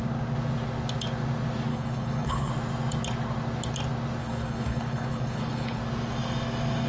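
Computer mouse button clicks: three quick double-clicks about one, three and four seconds in, over a steady low hum.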